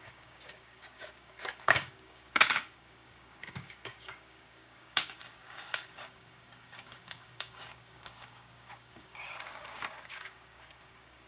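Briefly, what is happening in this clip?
Scattered sharp clicks and taps of hands handling a plastic earbud charging case, its cable and a small cardboard box.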